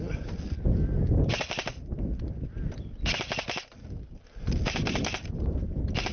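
M4-style airsoft electric rifle firing on full auto in about five short bursts of rapid clicking shots, each roughly half a second long and about a second and a half apart.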